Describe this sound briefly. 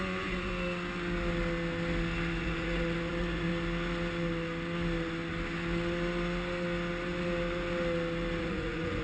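Snowmobile engine running steadily at cruising speed.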